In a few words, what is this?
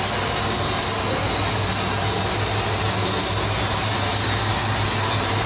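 spray gun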